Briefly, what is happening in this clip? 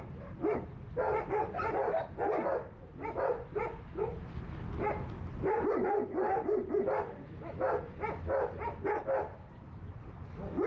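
Young puppies yelping and whimpering, many short high-pitched cries coming in quick clusters with brief pauses between.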